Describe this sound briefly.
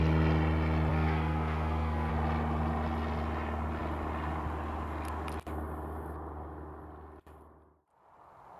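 Reims-built Cessna F172P Skyhawk's four-cylinder piston engine and two-blade propeller at takeoff power as it rolls down the runway and climbs out.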